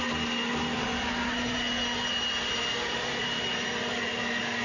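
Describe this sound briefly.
Handheld leaf blower running steadily, a motor whine over a rush of air.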